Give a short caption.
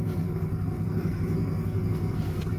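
Steady low engine hum, with scattered clicks and knocks from knife, bread and plate on the counter.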